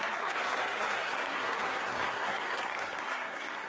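Crowd applauding, the clapping thinning out near the end.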